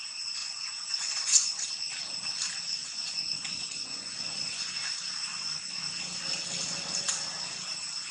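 Insects trilling steadily at several high pitches, with a few short clicks and rustles, the sharpest about one and a half seconds in.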